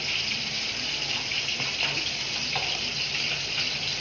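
Steady sizzling hiss of oil frying in a pan, with a few faint knocks of a knife and metal tongs on a plastic cutting board.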